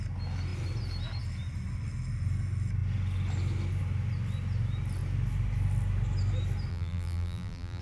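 Outdoor ambience: a steady low rumble with small birds chirping again and again in short, high, falling notes.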